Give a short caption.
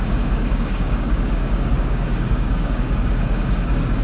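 Steady low rumble.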